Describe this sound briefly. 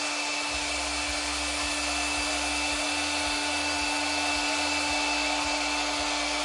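Handheld hot-air blower running steadily: a constant rush of air over a steady motor hum. This is the kind of tool used to push and marble wet resin and to pop its surface bubbles.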